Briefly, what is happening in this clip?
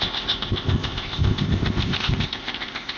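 A distant tractor engine running steadily under heavy load as it pulls a plough through the field, with several louder low rumbling bursts along the way.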